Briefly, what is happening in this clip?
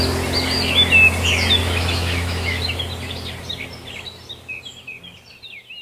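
Birdsong ambience.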